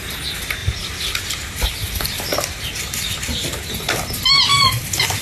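Pit bull puppy giving two short, high whines, the first arching up and down, the second rising, over faint scratching and rustling of paws.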